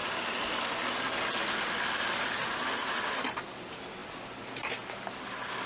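Hornby OO gauge Class 50 model diesel locomotive running on the track: a faint, steady whirr of its motor and wheels on the rails, a smooth, quiet runner. The whirr drops away about three seconds in, a couple of light clicks come near five seconds, and it grows louder again near the end.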